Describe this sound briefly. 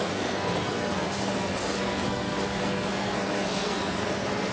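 Busellato CNC router running as it routes wood panels: a loud, steady machine noise with a steady hum underneath.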